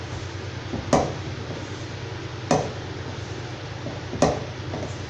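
A hand squeezing and mixing stiff gram-flour and sliced-onion batter in a steel bowl, with three louder squelching pats about a second and a half apart over a low steady hum.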